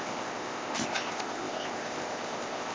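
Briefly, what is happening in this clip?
Steady rushing of a fast-flowing, swollen river, with a few short splashes as a woven basket scoop is swept through and lifted out of the water by someone wading.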